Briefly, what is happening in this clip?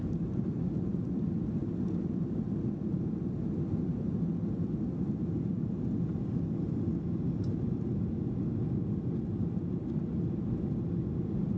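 Inside the cabin of a Boeing 737-800 during its takeoff run and initial climb: the CFM56-7B jet engines at takeoff thrust, a steady low rumble with airflow noise that holds even throughout.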